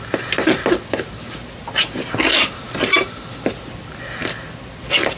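Stirring gesso thick with pencil shavings in a plastic palette well: irregular scrapes and light clicks of the stirring tool against the plastic.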